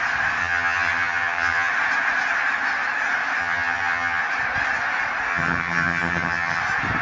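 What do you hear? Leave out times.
A huge flock of snow geese calling in flight: a dense, unbroken din of honking from thousands of birds at once.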